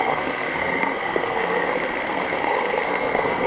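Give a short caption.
OO gauge model train running along its track, heard from a camera riding on board.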